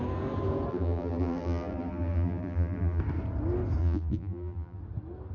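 A car's engine revving with its tires squealing as it spins in a burnout, the squeal fading about a second in and the engine easing off soon after. Two sharp cracks come about four seconds in.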